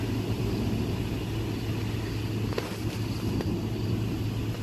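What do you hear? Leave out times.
Steady low rumble, even throughout.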